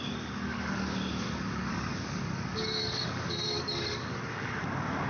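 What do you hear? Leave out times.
Road traffic going past.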